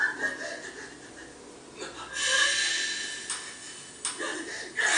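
Anime fight-scene soundtrack playing quietly: a character's breathing and gasps, a hiss about two seconds in, and a few sharp hits near the end.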